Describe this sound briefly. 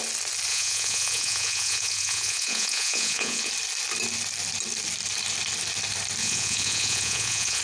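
Potato slices sizzling in hot oil in a kadhai, with clicks and scrapes of a metal utensil turning them in the pan.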